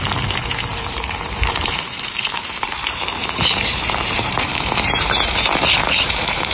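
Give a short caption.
Dense, faint crackling and popping from a freshly uncovered clay pot of buğlama, the hot stew of meat, tomatoes and peppers still sizzling and bubbling.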